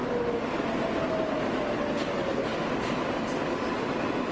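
Kawasaki R143 subway car running along the track, heard from inside the car: a steady rumble of wheels on rail, with faint whining tones that drift slowly lower in pitch.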